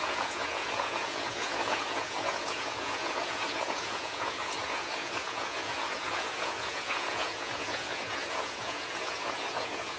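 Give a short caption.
Steady rain, a continuous hiss of falling drops with many fine ticks.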